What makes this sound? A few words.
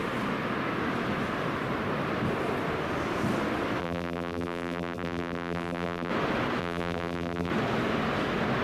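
ocean waves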